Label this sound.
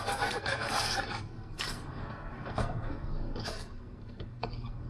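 bay leaves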